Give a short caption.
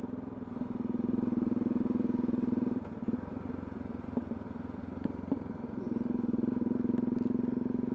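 Motorcycle engine running at town speed, heard from the rider's seat. Its steady note swells and eases several times as the throttle is opened and closed.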